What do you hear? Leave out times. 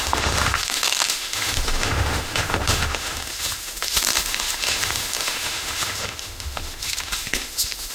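Blocks of BSN Plain Jane gym chalk (magnesium carbonate) crushed and crumbled by hand: a dense, irregular run of crunches and crackles, some sharper and louder than the rest, over the soft rub of powder between fingers.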